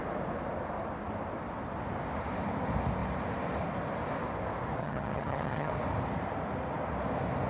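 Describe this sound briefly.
Steady, even background rumble with no distinct events.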